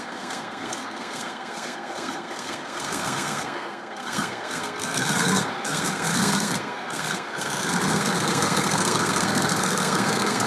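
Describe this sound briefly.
Cummins V8 diesel of a 1984 Clark wheel loader on a cold start.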